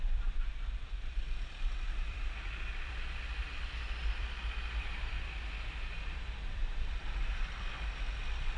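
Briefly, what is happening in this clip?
Wind buffeting the microphone of a handlebar-mounted camera on a moving bicycle: a continuous low rumble with a fainter steady hiss of tyre and road noise.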